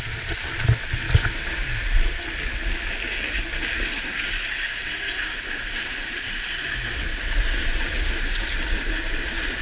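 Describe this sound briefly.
Gliding slowly over packed snow: a steady hiss of snow under the edges.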